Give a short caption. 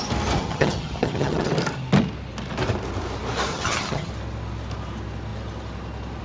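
Mack MR garbage truck's diesel engine running as it pulls forward.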